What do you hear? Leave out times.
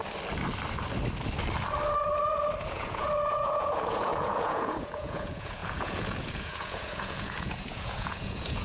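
Mountain bike ride with wind buffeting the microphone and the bike rattling over rough trail. Several short, wavering squeals of the disc brakes come as the rider brakes.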